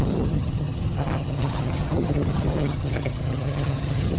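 Motorcycle ride on a dirt road: a steady rush of wind over the microphone with the bike's engine running underneath.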